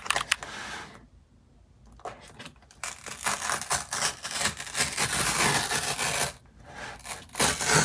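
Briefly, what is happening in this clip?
Brown paper padded mailer being torn open by hand: irregular bursts of paper crinkling and ripping as the tear strip is pulled, with short pauses between.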